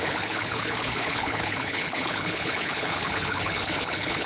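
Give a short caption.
Water trickling and splashing steadily into a concrete eel tank, with a faint steady high tone running under it.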